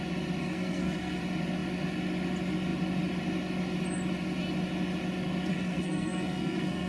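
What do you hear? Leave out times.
A steady low engine hum, like a motor idling, holding two low tones without change. A few faint, short high chirps are scattered through it.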